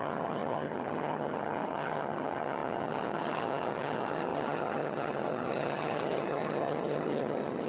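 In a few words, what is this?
jet engine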